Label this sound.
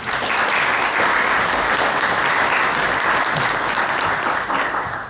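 audience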